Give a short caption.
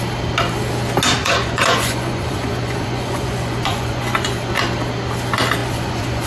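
Sharp metallic clicks and taps in scattered small clusters as a wrench and the flared fuel-line fitting are worked against the fuel pump of a Mercruiser 260 (Chevy 350) engine to get the line started, over a steady low hum.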